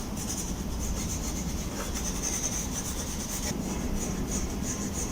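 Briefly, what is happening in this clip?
Pencil scratching and rubbing on drawing paper as a portrait is sketched, in runs of short strokes with brief pauses between them.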